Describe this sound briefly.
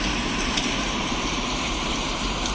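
A steady, fairly quiet hiss with a few faint scattered ticks, rain-like.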